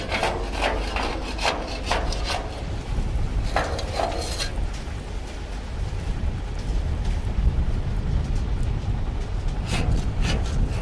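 Steel shovel scraping and knocking stuck asphalt off the raised body and tailgate of a tipped dump trailer, in bursts of quick strokes at the start, about three and a half seconds in, and near the end. The residue has cooled and set after unloading, so it has to be chipped clear. Under it runs the steady low rumble of the truck's engine.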